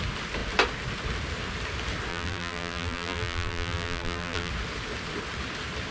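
Steady rain falling, with a sharp tap about half a second in and another near the end.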